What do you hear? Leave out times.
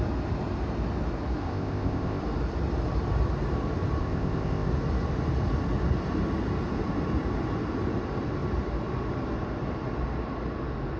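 Kotoden 1200-series electric train pulling out of the platform and moving away: a steady low rumble of motors and wheels on the rails that slowly fades.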